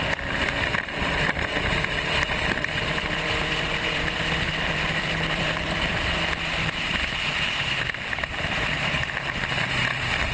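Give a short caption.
SCCA Spec Racer Ford's engine running hard on track. Its pitch climbs and falls several times as the car accelerates and backs off.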